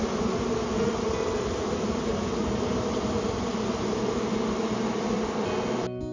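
Dense colony of wild honey bees buzzing in their nest cavity: a loud, steady hum of many wings that cuts off suddenly near the end.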